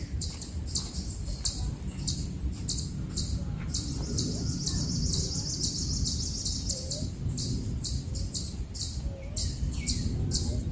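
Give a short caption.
Birds chirping in the background: rapid, evenly repeated high chirps throughout.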